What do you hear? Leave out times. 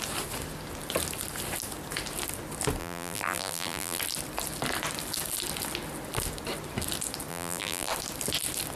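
Hands kneading butter into a soft, sticky yeast donut dough on a wooden board: sticky squelching and tearing as the dough is pulled and pressed.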